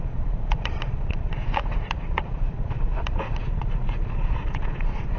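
Scattered clicks and taps of a phone camera being handled and turned around, over the steady low rumble of a car's interior. The sound cuts off abruptly near the end.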